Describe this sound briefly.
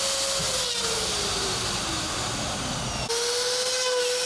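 Router motors of a uPVC drain-slot routing machine running at a high whine.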